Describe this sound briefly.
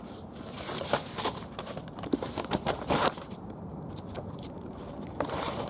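Paper forms rustling and crinkling as they are picked up and handled, with irregular scrapes and clicks throughout.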